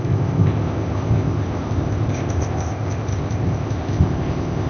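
Steady low hum with a brief run of faint, rapid high clicks a little past two seconds in.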